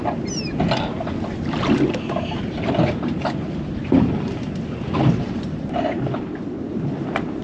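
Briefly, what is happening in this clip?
Steady wind noise on the microphone aboard a small boat on open water, with scattered small knocks and clicks throughout.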